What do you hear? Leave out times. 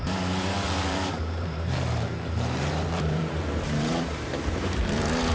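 Monster truck's engine revving as it accelerates, its pitch climbing in several rising sweeps over a steady low rumble.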